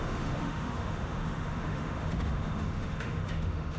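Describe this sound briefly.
Inside a stopped New Flyer E40LFR electric trolleybus.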